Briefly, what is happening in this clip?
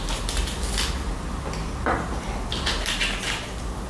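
Brass rifle cartridges and their plastic ammunition box handled on a wooden table: a string of light clicks and taps as cartridges are pulled from the box and stood upright.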